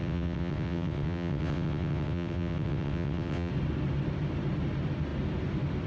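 Steady flight-deck noise of a Boeing 777 on final approach: a constant rush of air with a low hum underneath, and two faint ticks a couple of seconds apart.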